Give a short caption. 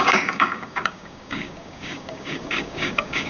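Small metal parts of a Ford Model A distributor clicking and scraping as a new breaker (points) plate is seated in the distributor body and turned through its travel.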